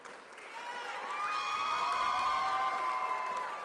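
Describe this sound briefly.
Audience applauding.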